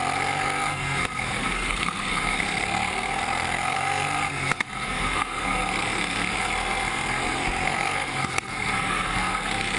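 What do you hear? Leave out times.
Outlaw-class racing lawn mower engine at race pace.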